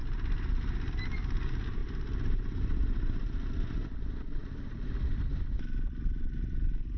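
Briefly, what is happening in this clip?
Two-wheel walking tractors' single-cylinder diesel engines running steadily under load as they pull trailers of rice sacks across a soft field.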